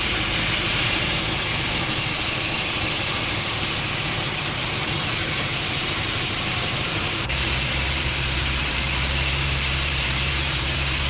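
Light aircraft cockpit noise during a gliding approach to land: the engine is throttled back near idle under a steady hiss of airflow. About seven and a half seconds in there is a click, and the sound settles into a steadier low hum.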